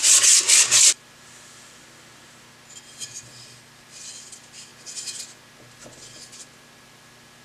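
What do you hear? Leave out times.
Small vertical bench belt sander running while a purpleheart wood hammer handle is sanded against the belt.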